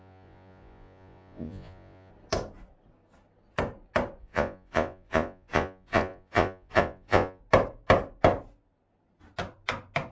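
Wooden mallet striking a chisel, chopping a mortise into a timber beam. One blow, then a steady run of about a dozen blows at roughly two and a half a second, and after a short pause three quicker blows near the end.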